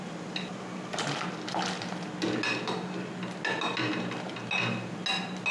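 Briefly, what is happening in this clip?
Slotted spatula tapping and scraping against a plate as chopped vegetables are pushed off it into a wok.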